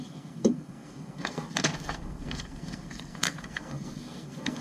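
Plastic Lego pieces clicking and tapping as they are handled and pressed onto the model car: a scattered series of short sharp clicks, loudest about two and three and a half seconds in.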